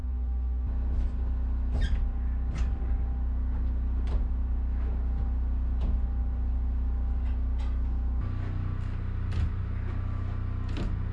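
The engine of a Wood-Mizer LT15 bandsaw mill running steadily, with a series of sharp knocks and clunks as an ash log is rolled over on the mill bed with a cant hook. The engine note changes about eight seconds in.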